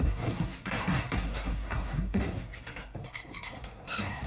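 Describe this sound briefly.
A dog charging around a room, its paws thumping on the floor in quick succession.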